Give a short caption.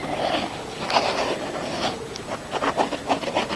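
Plastic nozzle of a glue bottle dragging and scraping across paper as white glue is squeezed out in lines.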